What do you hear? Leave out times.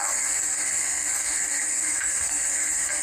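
Steady hiss of old home-camcorder tape audio.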